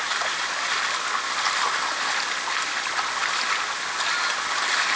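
Shallow freshwater creek water splashing and rushing in a steady hiss, with small scattered trickles and ticks.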